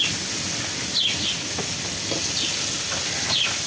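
A bird chirping: short, high chirps that fall in pitch, about one a second, over a faint steady hiss.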